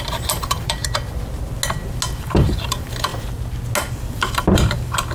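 A metal wrench clicking and clinking irregularly on the clamp bolts of a turbocharger housing as they are loosened, with two heavier knocks near the middle.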